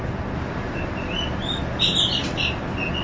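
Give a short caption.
Small birds chirping in short, high, repeated bursts, a few louder clusters among them, over a faint steady low hum.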